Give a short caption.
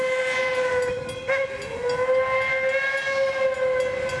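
Steam locomotive whistle blowing a series of blasts: long, long, short, long, the pattern sounded for a grade crossing. It grows fainter as the train moves away, with a fast regular clicking from the passing cars under the first part.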